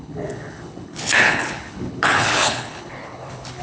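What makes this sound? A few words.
food preparation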